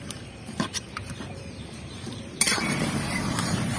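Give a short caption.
A spatula stirring and scraping lumps of jaggery in water in an aluminium wok, with a few sharp clicks against the metal.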